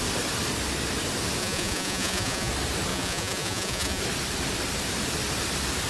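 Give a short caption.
Steady, loud roar of Niagara Falls' water crashing down just outside a tunnel portal behind the falls.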